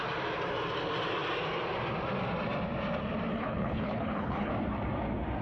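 Four F-35A Lightning II fighter jets flying past in formation, their single Pratt & Whitney F135 engines making a loud, steady rushing jet noise that turns to a lower rumble a few seconds in as they move away.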